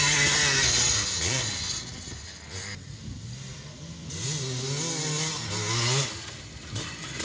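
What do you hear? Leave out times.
Enduro motorcycle engine revving hard on a dirt test course, its pitch climbing and falling back several times as the rider accelerates and backs off.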